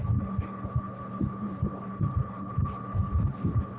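Soft, irregular low thumps, several a second, picked up by the microphone. Under them runs a steady faint high whine and hum from the recording setup.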